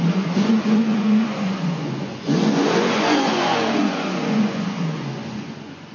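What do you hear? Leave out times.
C5 Chevrolet Corvette convertible's 5.7-litre LS1 V8 being free-revved while parked. First a quick run of throttle blips.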